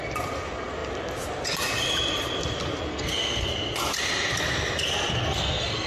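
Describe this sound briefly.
Badminton rally on an indoor court.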